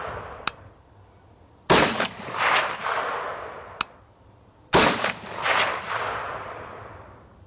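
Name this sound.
rifle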